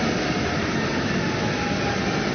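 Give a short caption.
Steady low rumble and hiss of a passenger train running.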